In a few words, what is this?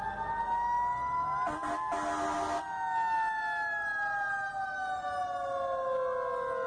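siren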